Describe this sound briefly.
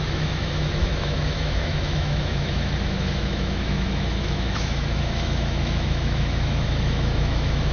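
Steady low hum in a large room, with faint handling noises.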